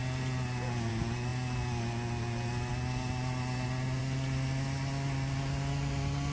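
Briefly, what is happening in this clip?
Gasoline chainsaw running steadily while cutting into the base of a large dead tree trunk.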